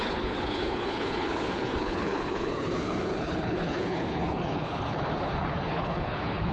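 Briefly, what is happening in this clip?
MD-80-series jet airliner on landing approach, its twin rear-mounted turbofans running steadily with a deep rumble.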